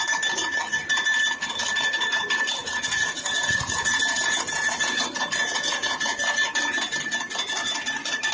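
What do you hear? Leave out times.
A metal fork beating instant coffee, sugar and iced water fast in a glass, the tines clinking rapidly and continuously against the glass as the mixture is whipped toward a foam.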